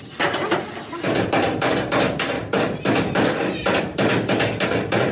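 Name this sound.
hammer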